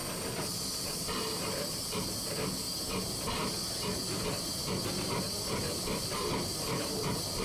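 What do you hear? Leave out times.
Steam hissing from the 1925 La Meuse steam locomotive 'Magda'.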